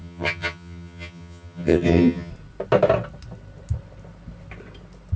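A person clearing their throat and coughing, two short loud bursts about two and three seconds in, after a couple of light clicks.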